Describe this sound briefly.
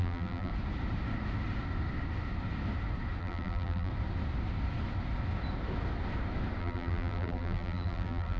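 JR West Special Rapid Service electric train running steadily at speed, heard from inside the front car: a continuous rumble of wheels on rail with a faint steady whine over it.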